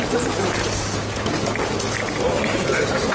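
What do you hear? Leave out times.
Footsteps of a group of men in dress shoes walking on a paved street.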